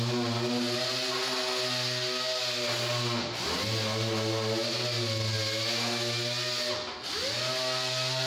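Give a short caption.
Air-powered sander whining steadily against a car's fender.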